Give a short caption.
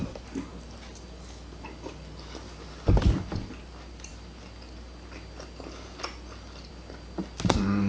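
Metal knife and fork clinking and scraping against ceramic plates while steak is cut and eaten. The strokes come sporadically.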